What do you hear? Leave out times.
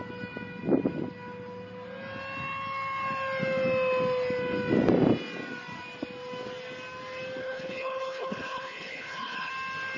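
Electric ducted-fan motor of a radio-controlled F-15 jet whining in flight: a steady high whine with overtones whose pitch drifts gently up and down.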